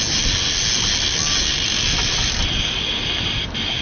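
Boat's outboard motor running under way, a steady low rumble mixed with a hiss of wind and water on the microphone.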